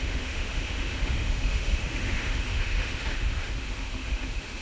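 Mountain bike rolling over a dirt trail, with a loud, steady wind rumble on the camera microphone.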